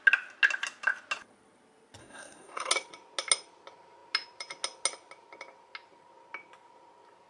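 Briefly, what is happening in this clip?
Kitchen food preparation.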